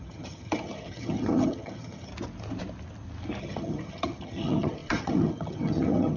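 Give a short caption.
A metal ladle stirring thick, sticky rice in an aluminium pressure-cooker pot, scraping through the mash with a few sharp knocks against the pot's rim.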